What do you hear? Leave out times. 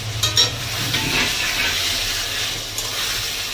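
Fried boga fish pieces sizzling in thick masala in a metal kadai while a steel spatula stirs and turns them, the fish just added to the cooked-down spice paste.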